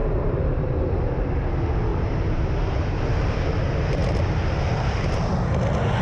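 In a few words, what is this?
jet engine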